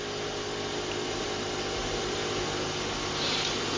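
Steady hiss with a faint low hum throughout, with no distinct events.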